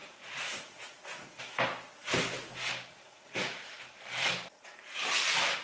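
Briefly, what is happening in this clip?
Hands kneading hot-water dumpling dough in a plastic bowl: irregular squishing and rubbing, with occasional sharp knocks.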